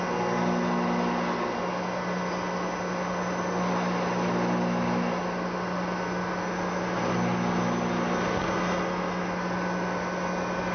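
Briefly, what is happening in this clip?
Supermax YCM-40 CNC knee mill running, its spindle driving an end mill through aluminium, over a steady hiss of mist coolant.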